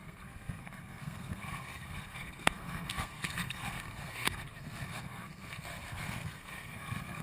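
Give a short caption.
Kayak paddle strokes through calm sea water, with wind rumbling on the camera microphone.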